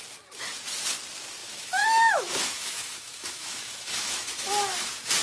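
Clear plastic bag rustling and crinkling as it is handled and pulled out of a cardboard box. A child's short exclamation with a falling pitch about one and a half seconds in, and a fainter one near the end.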